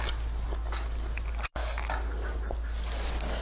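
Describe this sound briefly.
Close-miked chewing of braised squid, greens and rice.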